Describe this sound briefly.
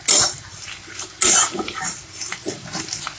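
A metal spatula scraping and knocking against a kadai (wok) as onions and turmeric paste are stirred and fried in oil. There are about ten sharp strokes, irregularly spaced.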